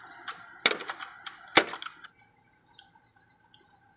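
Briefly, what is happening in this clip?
Hand tools clinking and knocking against metal bolts and brackets while a starter motor is being unbolted: sharp, irregular clicks with pauses between them.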